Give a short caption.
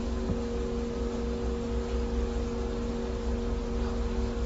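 Soft background meditation drone: several steady pure tones held without change, with a faint low rumble beneath.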